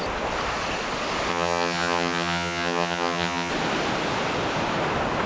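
Ocean surf: waves breaking and washing over the shallows in a steady rush, with wind rumbling on the microphone.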